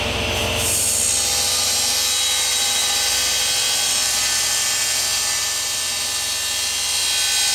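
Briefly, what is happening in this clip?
Sliding-table panel saw running, its blade cutting through a plywood panel.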